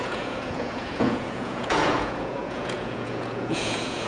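A badge-access entrance door swinging shut with a single thud about halfway through, after a lighter knock a little before.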